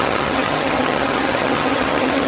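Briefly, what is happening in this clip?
MTI RM-1 friction stir welding machine running steadily during a steel butt weld: an even mechanical noise with a constant hum from the spinning tool and spindle.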